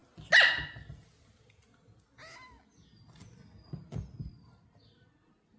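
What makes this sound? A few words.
dog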